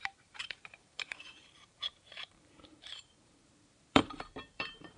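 Light clicks and clinks of metal air-gun parts being handled, the Crosman 761XL's receiver tube and its brass valve assembly turned over in the hands. A louder knock comes a little past four seconds in, followed by a quick run of small clicks.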